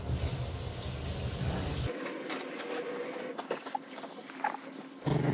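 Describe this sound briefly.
Puppy playing with a rope toy on a wooden floor: scattered clicks and scuffles.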